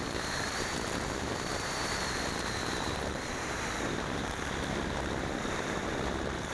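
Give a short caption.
Airflow rushing over the onboard keyfob camera of an unpowered ST Fox radio-controlled glider in flight, a steady wind noise with a faint, wavering high whistle.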